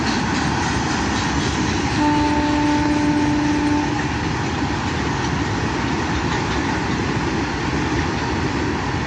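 Freight train of tank wagons hauled by a WAG9 electric locomotive rolling past, a steady rumble of the wagons on the track. About two seconds in, a locomotive horn sounds once for about two seconds.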